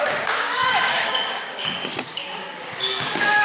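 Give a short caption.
Basketball game in a large gym: a ball bouncing on the hardwood floor amid shouting voices of players and spectators, the voices swelling louder at several points.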